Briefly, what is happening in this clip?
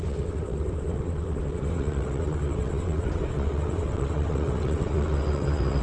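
An SRT Alsthom diesel-electric locomotive draws a passenger train into the station.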